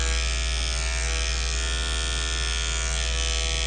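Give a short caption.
Electric dog clipper fitted with a #40 blade buzzing steadily as it trims hair from a dog's paw pads.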